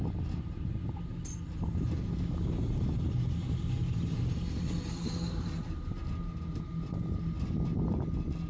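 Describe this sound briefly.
Aerial cable car cabin running along its cables.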